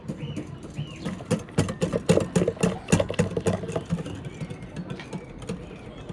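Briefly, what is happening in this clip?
Wire whisk beating batter in a glass bowl.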